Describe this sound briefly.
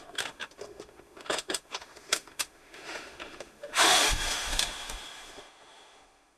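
Hands working small parts and wiring behind a van's dashboard while fitting a USB charger socket and threading on its ring: a run of small clicks, taps and rattles close to the microphone.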